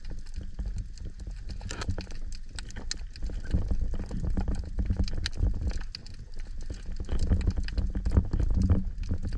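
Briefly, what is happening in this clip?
Underwater sound picked up by a camera on a band-powered speargun: muffled water movement and scattered clicks.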